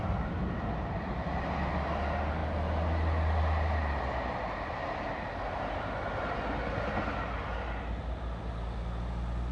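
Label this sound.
train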